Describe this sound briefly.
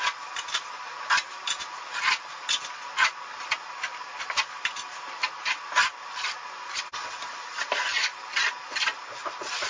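Metal putty knife spreading and scraping thinset mortar along the floor-to-wall seam of a Schluter Kerdi shower membrane.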